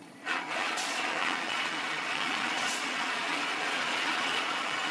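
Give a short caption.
HSHZD-600C bag-in-box bag making machine running: a steady machine hum under a hiss of moving parts, with brief sharp hisses now and then.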